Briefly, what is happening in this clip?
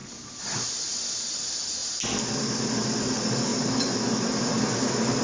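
Camping gas stove on a screw-top canister.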